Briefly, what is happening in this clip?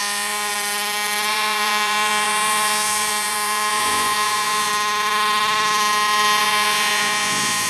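Small two-stroke engine of a 1/5-scale RC buggy buzzing at high, steady revs under throttle.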